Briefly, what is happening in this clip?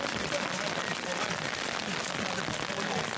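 Steady rain pattering, a dense, even patter of many small drops.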